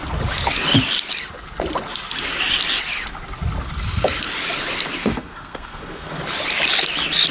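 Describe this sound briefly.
Wind buffeting the microphone and water lapping against the hull of a small open boat at sea, with a few irregular low thuds and small knocks.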